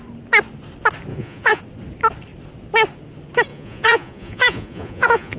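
An animal's short, high-pitched calls repeated evenly about twice a second, a dozen in all.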